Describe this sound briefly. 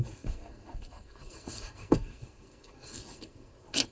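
Kittens' paws and claws scuffling and scratching on the carpet and cardboard of a box as they bat at a plush toy. Faint scattered taps and scrapes, with one sharper knock.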